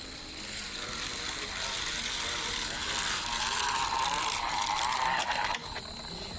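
Chest-mounted hand-crank broadcast seed spreader whirring as it is cranked and flings seed. It grows louder as it comes closer and cuts off suddenly about five and a half seconds in.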